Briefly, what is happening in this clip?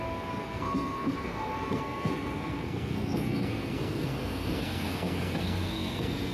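Electric commuter trains running alongside a station platform: steady wheel and motor rumble with clacks over the rail joints, a squeal from the wheels, and steady whining tones that step from one pitch to another.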